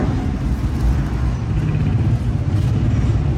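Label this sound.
motor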